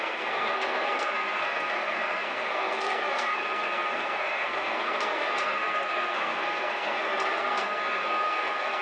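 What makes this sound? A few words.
metal shaper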